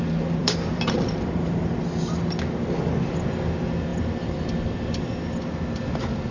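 Steady low engine hum, typical of a parked semi truck's diesel idling, with a few scattered sharp metallic clicks and clinks.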